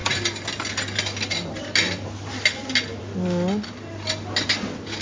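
Irregular clatter and light clinks of small hard goods being handled on a shop shelf, over a steady low hum.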